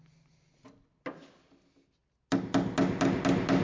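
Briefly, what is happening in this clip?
Hammer driving a chisel into the seam of a steel car wing to split its drilled-out spot welds. A few sharp metal strikes, two lone taps.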